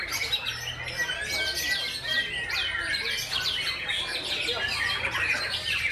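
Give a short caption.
White-rumped shama singing loudly in a continuous stream of whistled phrases and chattering notes, with other caged birds singing over it at the same time.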